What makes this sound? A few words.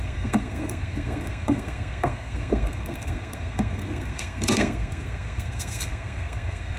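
squeegee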